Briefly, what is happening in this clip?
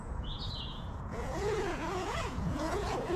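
Birds calling in a garden.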